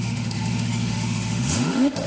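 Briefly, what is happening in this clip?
Twin-turbocharged 427 cubic-inch LT2 V8 of a C8 Corvette accelerating, its revs rising, easing off and rising again.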